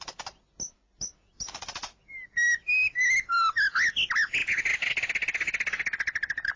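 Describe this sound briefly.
White-rumped shama singing nonstop: a varied run of loud, clear whistled phrases that glide up and down, mixed with fast harsh chattering notes and only brief pauses.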